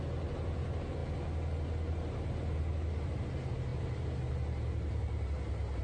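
Utility vehicle's engine idling, a steady low hum heard from the driver's seat.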